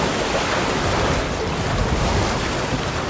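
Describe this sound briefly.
Ocean surf and wind.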